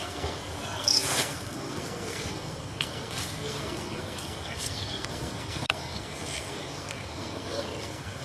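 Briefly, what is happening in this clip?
Birds chirping over steady outdoor ambience, with a few brief rustles and knocks from a bamboo picking pole and leafy branches being handled.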